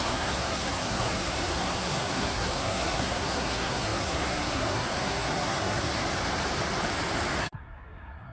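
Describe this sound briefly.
Creek water rushing over a low dam and down a rocky cascade.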